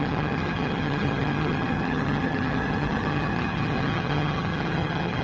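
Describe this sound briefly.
Diesel tractor engine running steadily.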